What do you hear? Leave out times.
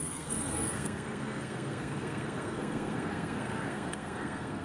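A bus driving past on a road.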